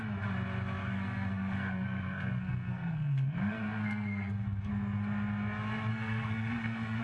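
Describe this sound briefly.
Citroën C2 GT's four-cylinder engine, heard from inside the cabin, running hard at high revs on track. Its pitch holds fairly steady.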